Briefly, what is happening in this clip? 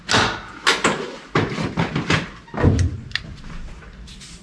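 Thumps and knocks of someone getting into and about the military truck's cab.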